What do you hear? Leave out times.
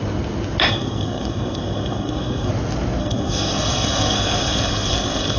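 Pancake batter sizzling faintly in an oiled non-stick frying pan.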